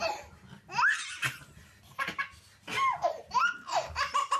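A baby laughing in high-pitched squeals and giggles, with one rising squeal a little over half a second in and a quick run of short laughs near the end.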